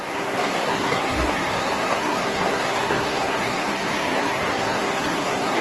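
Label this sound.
stream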